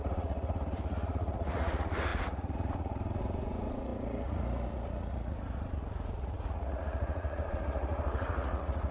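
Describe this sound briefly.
Motorcycle engine running under way, its exhaust freshly welded after a loose mounting and broken pipe were found.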